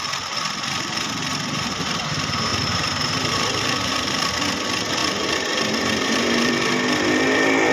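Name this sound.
sewing machine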